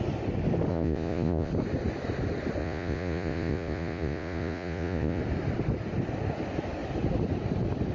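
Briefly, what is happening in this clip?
Rough surf breaking and washing up the shore, a continuous rushing noise, with gusts of wind buffeting the microphone.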